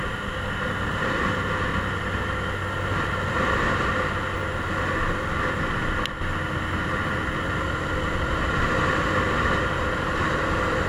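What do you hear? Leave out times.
Mondial Drift 125 motorcycle engine running steadily while riding at an even cruising pace, with a constant drone of engine tones over road and wind noise.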